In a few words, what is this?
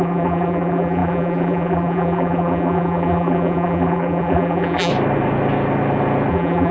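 hum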